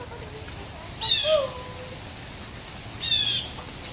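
Blue jay giving two harsh, half-second jeer calls about two seconds apart, with rain falling in the background.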